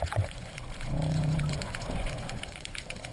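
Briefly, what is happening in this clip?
Underwater sound picked up by an action camera in its waterproof housing: a constant crackle of short clicks with scattered louder knocks and taps.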